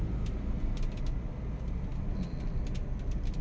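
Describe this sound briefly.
Steady engine and tyre rumble heard from inside a moving car's cabin, with scattered light taps of raindrops striking the windshield.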